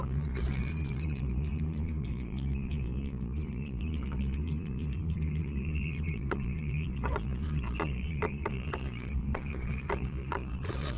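Outdoor ambience on open water: a steady low rumble with faint high-pitched chirping over it, and scattered sharp ticks, more of them in the second half.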